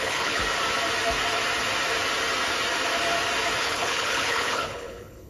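Hand-held hair dryer blowing steadily, then switched off about four and a half seconds in and winding down.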